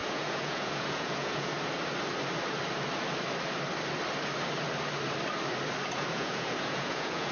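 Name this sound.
metal case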